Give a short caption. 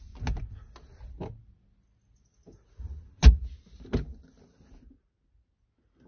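Hard plastic clunks and knocks from a pickup's center console as its lid is opened and the storage tray inside is lifted out.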